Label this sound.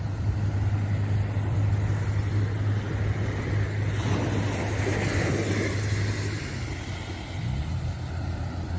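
waves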